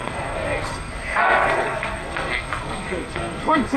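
Softball players calling out to one another across the field, with one loud shout about one and a half seconds in and more calls near the end.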